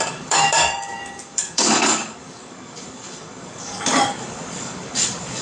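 Metal pan knocking and clanking against a small steel cup as dry-roasted coriander and cumin seeds are tipped into it: a few sharp metallic clanks with brief ringing, and quieter handling between them.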